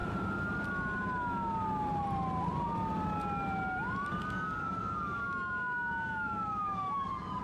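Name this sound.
siren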